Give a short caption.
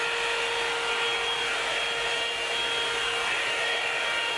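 Revlon One-Step hair dryer brush on its cool setting, running continuously as it is drawn through hair: a steady rush of blown air with a constant motor whine.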